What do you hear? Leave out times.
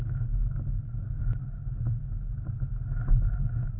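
4x4 crawling over a rocky dirt trail, heard from a hood-mounted camera: a steady low engine and drivetrain rumble mixed with wind on the microphone, with scattered knocks and clatter as the tyres go over rocks.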